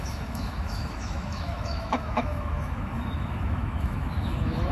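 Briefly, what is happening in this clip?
Splash Brahma chickens clucking softly over a low steady rumble.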